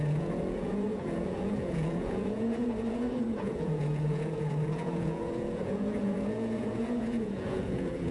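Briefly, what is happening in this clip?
Renault Twingo rally car's engine heard from inside the cabin, driven hard on dirt, its revs climbing and dropping back again and again.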